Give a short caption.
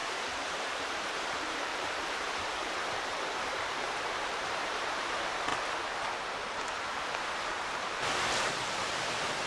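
Rocky creek rushing over small rapids and cascades: a steady, loud rush of water.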